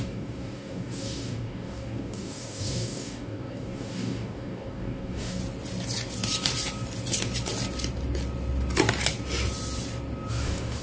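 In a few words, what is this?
playing cards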